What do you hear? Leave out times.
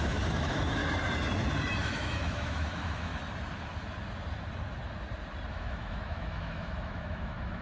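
The last cars of a Florida East Coast freight train roll past.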